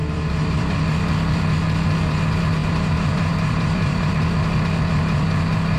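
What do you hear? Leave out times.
Compressed air hissing into a new 195/45R17 tyre on a tyre changer, inflating it to over 3 kg/cm² to seat the beads, over a steady low hum.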